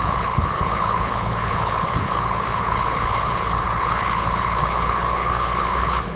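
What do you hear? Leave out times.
TAF forestry skidder's diesel engine running steadily under load while its winch cable drags a felled log in, with a steady high whine running alongside the engine.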